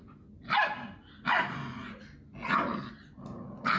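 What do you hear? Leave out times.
A puppy and an older dog play-fighting.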